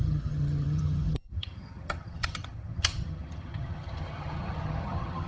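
A steady low mechanical hum cuts off abruptly about one and a half seconds in. Then come a few light metallic clicks and taps as a wrench works the fuel shutoff solenoid loose from the bottom of a riding mower's carburetor bowl.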